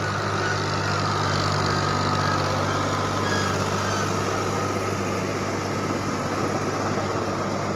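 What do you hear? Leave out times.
Diesel tractor engine running steadily under load as it drives a rotavator through a flooded paddy field, churning the mud and water to puddle it for rice.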